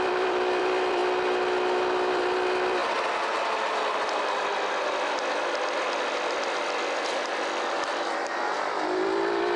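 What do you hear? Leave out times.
Small engine of an Arctic Cat mini bike running under way at a steady, high-pitched drone.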